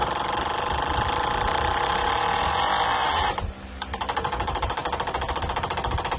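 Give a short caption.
Fuel injectors firing rapidly on an injector cleaning and flow-testing machine.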